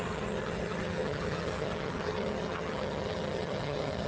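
Suzuki Jimny's 1.5-litre four-cylinder petrol engine running at steady low revs as the vehicle crawls through a sandy rut off-road.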